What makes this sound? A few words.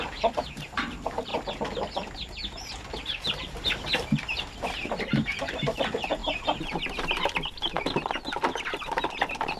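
chicken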